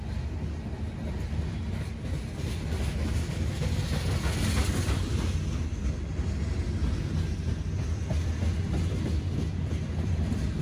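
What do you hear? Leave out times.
Loaded CSX coal train's hopper cars rolling past: a steady low rumble of steel wheels on rail, with a rapid clickety-clack as the wheels cross rail joints.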